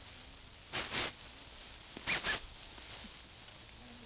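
Gundog training whistle blown twice, each time as a quick double pip, about a second and a half apart, over a steady high hiss. These are whistle commands to the spaniel.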